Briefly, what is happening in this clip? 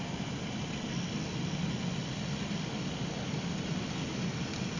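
N scale model diesel locomotives running on the track: a steady low hum of motors and wheels.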